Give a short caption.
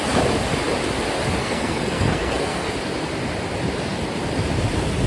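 Surf breaking and washing onto the beach.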